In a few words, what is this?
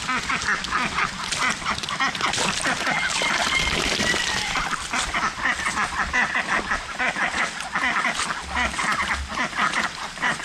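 duck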